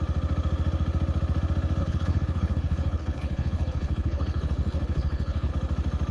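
Motorcycle engine running steadily at low speed, a continuous low thrum of evenly spaced firing pulses.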